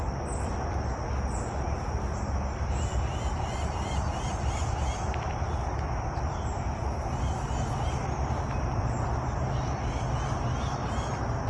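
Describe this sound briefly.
Outdoor ambience: birds chirping and calling in short notes over a steady high-pitched buzz and a steady low rumble.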